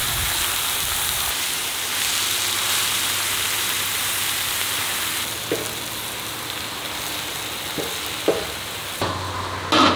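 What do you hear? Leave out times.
Ground meat and onions sizzling on a large steel frying disc, stirred and scraped with a wooden spatula.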